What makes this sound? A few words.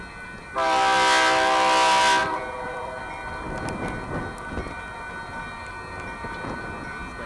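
train horn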